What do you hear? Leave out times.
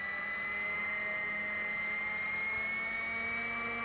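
Radio-controlled scale Bell 222 helicopter spooling up on the ground.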